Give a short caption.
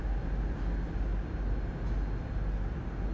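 A tugboat's diesel engines and Voith Schneider propulsion run in a steady, loud low drone, heard from the wheelhouse while the tug works under load on a towline. Faint ticks come through now and then.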